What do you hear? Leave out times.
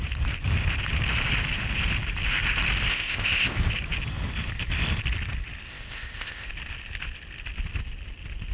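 Gale-force wind gusting on the microphone and buffeting a Hilleberg Akto tent, a heavy rumble and rush with scattered sharp clicks.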